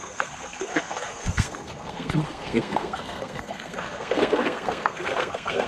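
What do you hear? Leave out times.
River current flowing and lapping around a wading angler.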